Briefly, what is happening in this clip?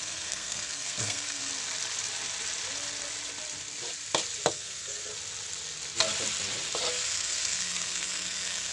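Barnacle meat frying in a wok, sizzling steadily while a metal spatula stirs and scrapes it.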